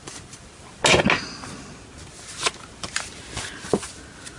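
Paper pages of a handmade journal being handled and shifted on a table: one sharp knock about a second in, then a few lighter taps and soft paper rustles.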